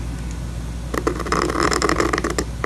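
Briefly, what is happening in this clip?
Pointed steel nib in an oblique dip pen holder scratching across paper while writing a copperplate letter.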